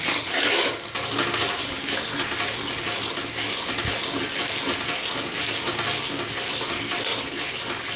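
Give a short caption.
A steel ladle stirring and scraping semolina around a metal kadhai, in quick regular strokes over a steady sizzling hiss from the hot pan.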